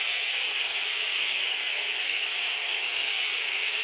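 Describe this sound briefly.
Football stadium crowd: a steady, dense din from the stands while a penalty is taken in a shootout, heard through a TV broadcast.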